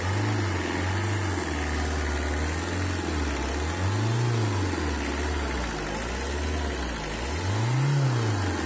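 Tata four-cylinder diesel engine running under the open bonnet, its revs raised about half a second in and then blipped up and back down twice. This is the engine run that pushes flushing water through the radiator and cooling system.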